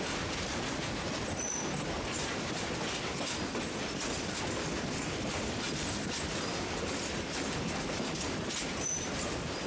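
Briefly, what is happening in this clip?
Steam-hauled passenger train running, heard from a carriage window: a steady rumble and rush with irregular clicking of the wheels on the track.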